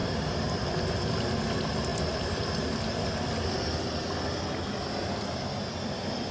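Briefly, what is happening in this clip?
Steady rushing noise from a pot of beef on a gas-cylinder burner as about a litre of cooking oil is poured in and starts to fry, with light crackling, slowly fading.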